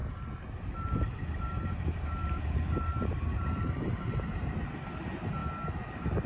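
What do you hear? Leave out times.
Heavy-haul diesel semi truck running.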